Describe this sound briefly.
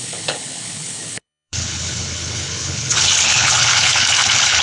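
Sliced onions sizzling in hot oil in a steel pot, stirred with a wooden spoon.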